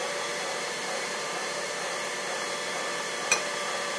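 Stand mixer running steadily on low speed with a whine, its dough hook working freshly added flour into the dough. A single sharp click about three and a half seconds in.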